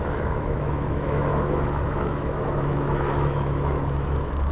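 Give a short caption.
Steady low engine drone of passing motor traffic, with a few faint scattered ticks.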